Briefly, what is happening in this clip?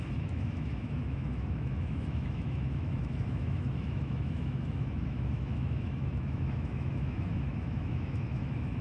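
Steady low rumble of a Shinkansen bullet train running at speed, heard inside the passenger cabin.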